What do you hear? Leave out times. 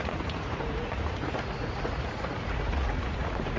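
Steady rain falling on foliage, with many separate drops ticking on the leaves.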